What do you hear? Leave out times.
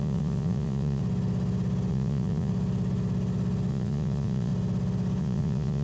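Steady drone of a small high-wing plane's piston engine and propeller, heard from inside the cabin in level cruising flight.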